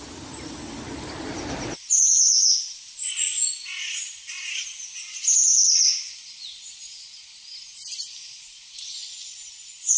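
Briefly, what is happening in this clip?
Small bird singing.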